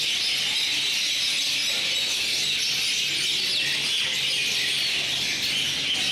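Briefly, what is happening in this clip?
Mynas chattering in a dense, shrill, unbroken chorus that holds steady at the same level throughout.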